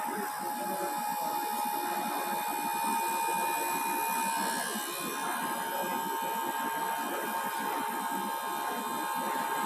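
Common rail injector test bench running, its drive motor turning the high-pressure pump at 600 rpm: a steady machine noise with a faint whine, as rail pressure is brought up to the 100 MPa test setpoint.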